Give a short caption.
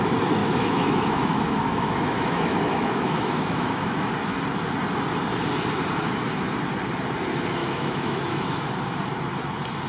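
Steady background rumble like distant road traffic.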